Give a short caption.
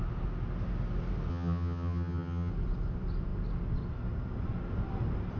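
Car driving along a road: a steady low engine hum with tyre and road noise.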